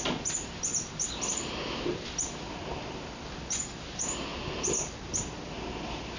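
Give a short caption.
A cat playing with small toys on carpet: quick, irregular rustling and flicking bursts as the toys are batted about.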